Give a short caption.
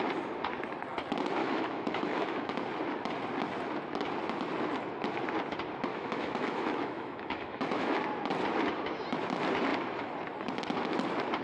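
Fireworks display: aerial shells bursting one after another, a dense, continuous run of bangs and crackles with no break.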